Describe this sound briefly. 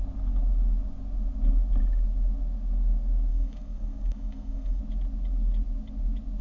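A car driving: a steady low rumble of engine and road noise.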